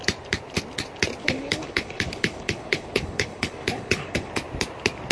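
The hammer head of a multitool taps a wooden stake in quick, even blows, about four a second, driving it into the ground.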